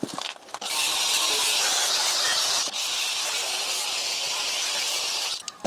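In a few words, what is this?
air blow gun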